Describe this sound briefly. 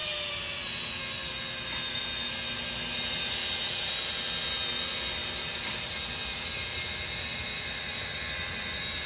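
Electric rotary polisher buffing a truck's painted panel.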